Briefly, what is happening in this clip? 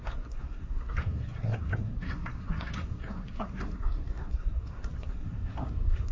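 Choppy lake water sloshing and lapping against a fishing boat's hull, with scattered knocks and clicks.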